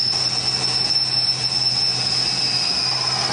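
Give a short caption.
Cordless drill running steadily as its bit bores into a wooden board, with a high whine.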